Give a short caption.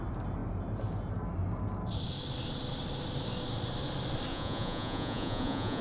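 Low, steady rumble of a car driving, heard from inside the cabin.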